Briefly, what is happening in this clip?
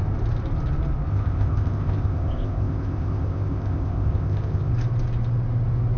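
City bus engine and drivetrain running as the bus drives along, a steady low drone with rattles, heard from inside the bus.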